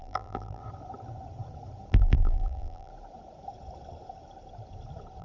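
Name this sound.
scuba bubbles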